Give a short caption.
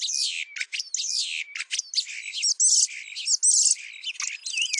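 A flock of starlings singing.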